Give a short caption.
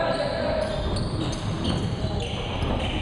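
Indoor basketball game in a large, echoing gym: the ball bouncing on the hardwood floor amid indistinct voices of players and spectators.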